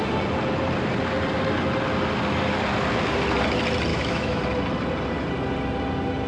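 Military truck engine running as it drives past, a steady rumble that swells in the middle.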